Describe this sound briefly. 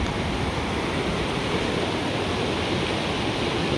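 Rushing water of a rocky mountain brook tumbling over granite ledges and boulders, a steady roar.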